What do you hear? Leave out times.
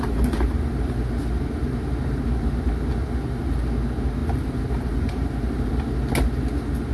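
Cardboard toy box and plastic playset pieces being handled.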